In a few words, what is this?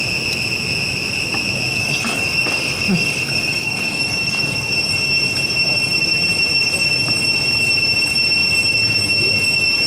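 insect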